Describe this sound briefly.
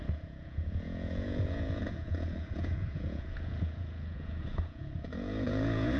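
Off-road dirt bike engine, heard from on the bike, revving up and down continually as it is raced along a rough wooded trail. Frequent short clattering knocks run through it.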